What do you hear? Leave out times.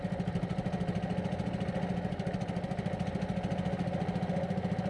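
Small wooden fishing boat's engine running steadily under way, with a fast, even chugging beat.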